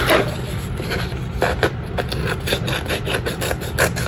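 Paper being handled and trimmed with scissors: soft rustling with a few short, light snips or clicks scattered through.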